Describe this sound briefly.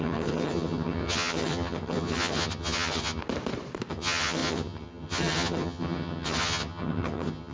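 A 49-shot fireworks cake firing.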